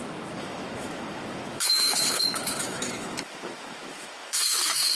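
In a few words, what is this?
disc golf basket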